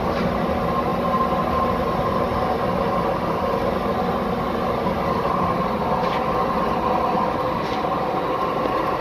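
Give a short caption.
Oil-fired stove burning veggie oil, giving a steady rushing hum with a few held tones.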